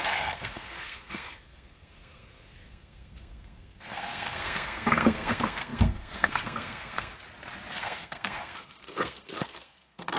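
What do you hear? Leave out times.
Rustling and crinkling of a sleeping bag's fabric shell as it is handled and pulled around, in several stretches with small clicks and knocks.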